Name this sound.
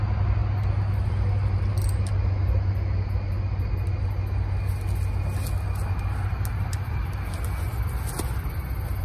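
insects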